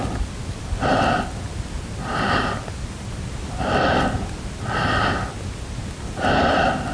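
A person breathing in and out close to the microphone while aiming a rifle: six audible breaths, about one every second and a half.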